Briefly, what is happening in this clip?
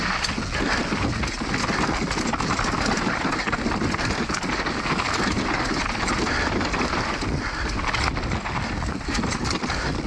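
Wind rushing over the microphone of a downhill mountain bike at speed, with the bike's constant rattling and knocking over rough trail.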